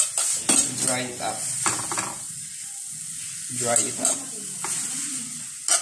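Shirataki noodles sizzling in a hot non-stick frying pan while being stirred and tossed with metal tongs that click and scrape against the pan, as the drained noodles are dried out.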